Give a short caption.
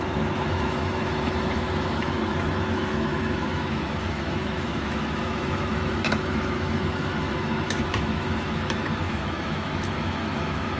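Chicken and pork cooking in a stainless steel pot, under a steady mechanical hum with a constant tone.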